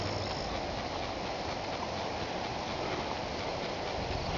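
Steady outdoor rushing noise, with a faint high insect trill that stops about half a second in.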